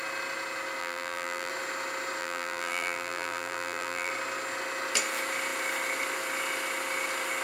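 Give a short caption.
Milling machine spindle running steadily as a 3/4-inch four-flute high-speed steel end mill takes a facing cut across the top of a metal engine-base part. A few short sharp clicks come through.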